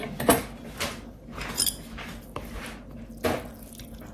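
Wooden chopsticks knocking and clinking against a ceramic bowl as noodles are stirred: a few separate light taps, one about two seconds in ringing briefly.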